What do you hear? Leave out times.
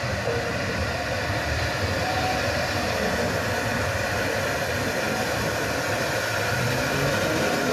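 Isle of Man Railway narrow-gauge steam locomotive and its train approaching through a station, a steady running noise from the engine and carriages.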